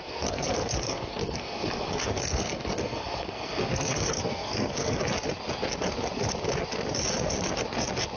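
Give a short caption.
Passenger coach of an express train running at speed, heard at an open window: steady wheel-on-rail rumble, coach rattle and wind.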